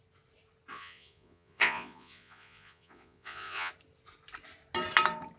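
A metal spoon stirring salt into water and grated coconut in a shallow pan, clinking and scraping against the pan in several separate strokes. The loudest, with a ringing note, comes about five seconds in.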